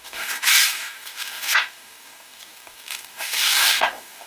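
Paper instruction sheet rustling as it is handled and unfolded to the next pages: two swishes, about a second in and again near the end, each ending in a sharp crackle of the paper.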